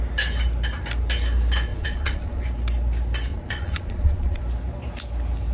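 Small plastic-and-metal clicks and scrapes of a SIM card being pushed into the SIM slot on the back of a Nokia 106 phone, a dozen or so quick ticks, then one sharper click about five seconds in.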